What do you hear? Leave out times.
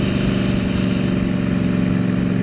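Big-block Chevy V8 in a lawn mower running under way.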